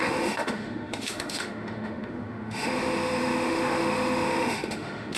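A machine's steady hum, running to about half a second in, stopping, then running again for about two seconds in the middle. In the gaps come several sharp clicks and taps of small parts and tools on the workbench.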